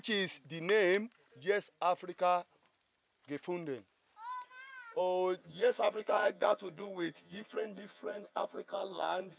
Allotment Garden, Hamm, Germany - Welcome to Yes-Afrika !
A sunny Allotment-garden near the tiny River Aase in Hamm/ Westfalen. Many African people, their friends and families are gathering, eating, drinking, dancing, and perhaps meeting each other for the first time. It’s the “know me, I know you” party of the newly-formed Yes Africa Verein. The founders and board members of the organization Nelli Foumba Saomaoro and Yemi Ojo introduce themselves and the organization and welcome everybody to get involved. While the party is getting into full swing, Nelli makes a couple of interviews with members and guests. Two samples are presented here.
August 2013